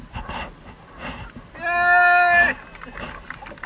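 One loud, steady horn blast lasting about a second near the middle, over water splashing and lapping close to the microphone.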